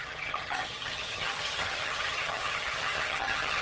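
Curry leaves sizzling in hot oil in a kadhai as a tempering, a dense hiss that grows a little louder, with a couple of sharp clicks of a steel ladle against the pan.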